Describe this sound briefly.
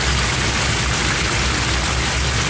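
Soy-sauce braising liquid boiling hard in a frying pan, a steady bubbling sizzle as the glaze reduces.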